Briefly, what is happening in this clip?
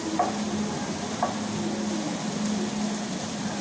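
Food sizzling in a frying pan while a wooden spatula stirs it, with occasional sharp taps of the spatula against the pan.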